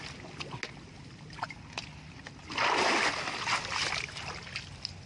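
Shallow water splashing and sloshing, with a sharp click about a second in and a short, louder splash around three seconds in.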